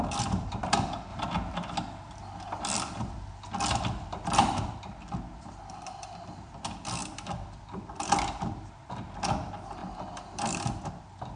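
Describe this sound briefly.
Ratchet wrench clicking through repeated strokes as it tightens a ball joint separator on a classic Mini's suspension joint, loading the joint up before it pops apart.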